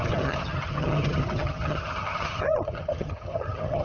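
Mountain bike rolling fast down a rough dirt trail: wind rushing over the rider's camera microphone and the bike rattling over the ground. About two-thirds of the way through, a short high yelp rises and falls in pitch.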